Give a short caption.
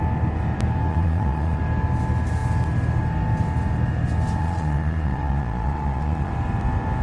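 Airbus A350-900's Rolls-Royce Trent XWB engines at takeoff thrust, heard from inside the cabin.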